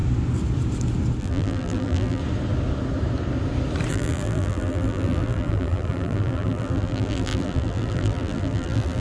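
Steady low rumble and hum of distant road traffic, with a couple of faint brief clicks about three and a half and seven seconds in.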